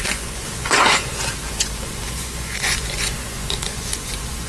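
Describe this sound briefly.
Scattered clicks, taps and short rustles of small items being handled and set down.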